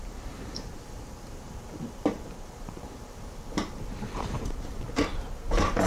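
Hand tools working on a VW 020 transmission while a seal is being removed: three sharp metallic clicks spaced a second or more apart, then a rough scraping noise near the end.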